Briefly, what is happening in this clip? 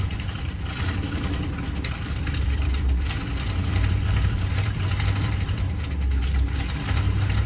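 Carbureted engine of an old squarebody Chevy Blazer running on its own just after being revived from a scrap yard, its level rising and falling a little; it doesn't sound terrible.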